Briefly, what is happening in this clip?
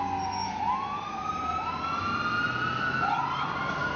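Vancouver fire trucks responding: the heavy rumble of the fire truck's engine as it pulls away.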